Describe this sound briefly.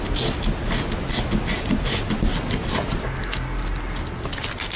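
A sponge soaked through with clear slime is squeezed and pressed close to the microphone. It gives a crisp, crunchy crackle ("shari-shari") of many small irregular clicks.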